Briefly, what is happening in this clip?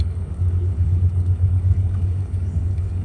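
A steady low rumble, with faint short bird calls over it.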